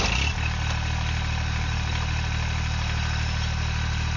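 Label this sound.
tractor engine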